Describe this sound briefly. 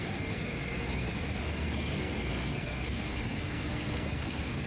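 Steady, unchanging din of machinery in a garment workshop, with faint voices in it.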